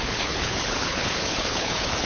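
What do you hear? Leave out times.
52-inch Lasko ceiling fan running steadily: an even rushing noise that holds the same level throughout.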